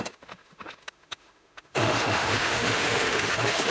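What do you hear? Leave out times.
Wood lathe spinning a pine log blank while a gouge roughs it down, a steady loud hissing cut over the hum of the lathe.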